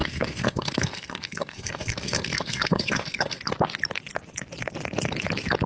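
Water trickling and splashing, a dense, irregular patter of small drips and splashes.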